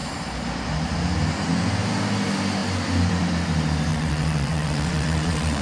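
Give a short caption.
Diesel multiple unit pulling away.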